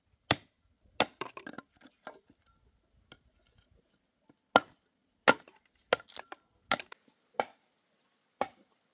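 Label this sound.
wood chopping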